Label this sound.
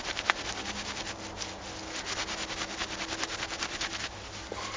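bark fibres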